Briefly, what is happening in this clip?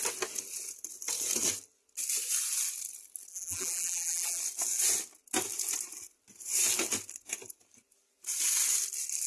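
Plastic bags crinkling and rustling in irregular bursts as wrapped groceries are handled and packed into a refrigerator, with short pauses between.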